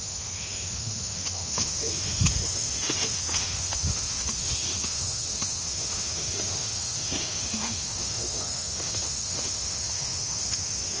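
Steady high-pitched drone of insects, with a few soft clicks and knocks, the loudest about two seconds in.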